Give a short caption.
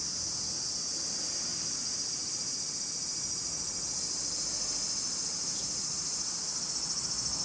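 Steady, high-pitched chorus of summer insects, an unbroken shrill drone.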